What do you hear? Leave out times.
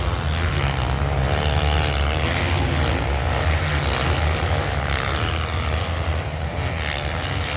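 Engines of several motocross bikes racing around a track, overlapping, their pitch rising and falling as riders rev and back off over the jumps.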